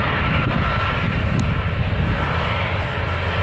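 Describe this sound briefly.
USAF RC-135U Combat Sent's four turbofan engines running at low power as the jet taxis after landing.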